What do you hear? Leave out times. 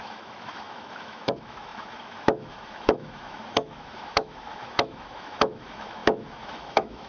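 Axe chopping into a peeled log to cut out a joint notch.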